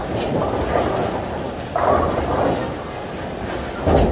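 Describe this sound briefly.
Bowling alley noise: a steady low rumble of bowling balls rolling down the wooden lanes, broken by several sharp crashes of balls hitting pins.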